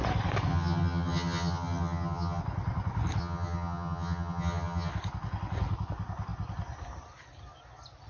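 A small engine puttering at a quick, steady beat, fading away near the end.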